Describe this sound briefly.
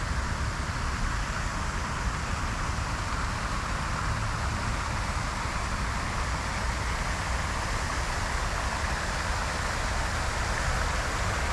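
Park fountain's many jets falling into its basin.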